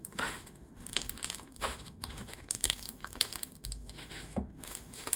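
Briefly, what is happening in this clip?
Thick light-blue slime being kneaded, squeezed and stretched by hand, giving a continuous run of irregular sticky crackling clicks and small pops, a few of them sharper than the rest.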